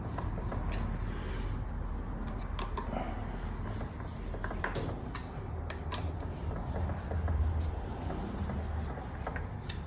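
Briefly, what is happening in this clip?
Sparse light clicks and small rattles of hand work on a dirt bike's open clutch, with metal parts being handled and fitted.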